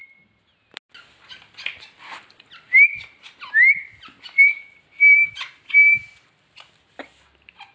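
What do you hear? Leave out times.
Young male grey francoline calling in exchange with a whistle imitating its call.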